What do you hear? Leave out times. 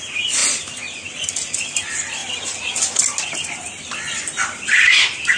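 A flock of penned quail and young chickens fluttering and scuffling, with several short bursts of chirping calls.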